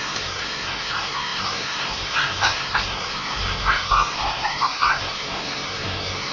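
Shih tzu puppy giving a string of short, high-pitched yips and whimpers, some rising and some falling in pitch, over a steady low hum.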